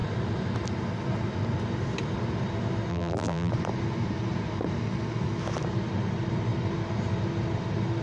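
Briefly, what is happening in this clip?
A steady droning hum from the gas stove starts just as the burner is lit and runs on while an empty wok heats.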